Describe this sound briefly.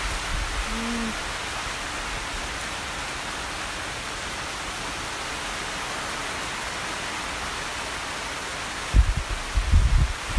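Steady heavy rain falling on trees and garden plants, an even hiss.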